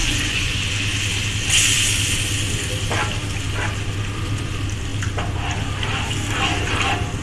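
Masala gravy sizzling in a hot non-stick frying pan just after water is added to the fried spices. The sizzle is strongest early and then settles, with a wooden spatula stirring and scraping the pan a few times in the second half.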